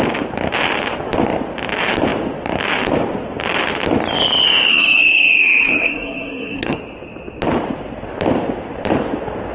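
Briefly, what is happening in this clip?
Absolute Fireworks Backyard Battle, a 100-shot cake of 15 mm tubes, firing.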